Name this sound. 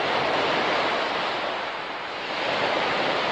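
waves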